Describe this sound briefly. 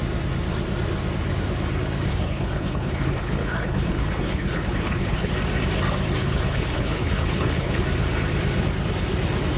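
Two Canadian Pacific GE diesel locomotives working hard under load to accelerate a train back up to track speed: a steady low engine drone that slowly grows louder as the train approaches.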